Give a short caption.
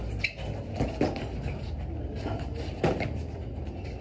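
Boxing gloves landing in sparring: a few sharp punch impacts.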